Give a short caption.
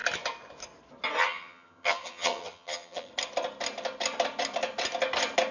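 Shop press driving a new rearward control arm bushing into the control arm, with a steady, rapid metallic chatter.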